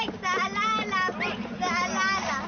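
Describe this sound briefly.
Players' voices shouting and calling out across the pitch in short, high-pitched yells, several of them through most of the stretch, over a steady low hum.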